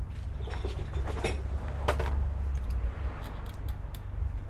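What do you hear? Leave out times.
Scattered small clicks and taps of tools and a circuit board being handled on a repair bench, over a low steady hum.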